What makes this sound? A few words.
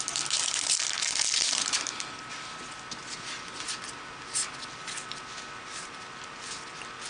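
booster pack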